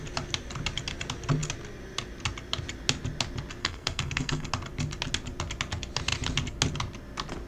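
Typing on a computer keyboard: a run of irregular key clicks, several a second, over a low steady hum, stopping near the end.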